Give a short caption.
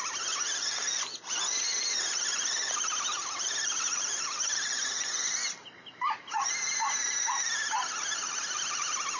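Electric drive motor and gearbox of an Axial SCX10 Honcho RC crawler whining under load as it churns through deep mud. The pitch wavers with the strain, and the whine stops briefly several times as the throttle is let off and reapplied.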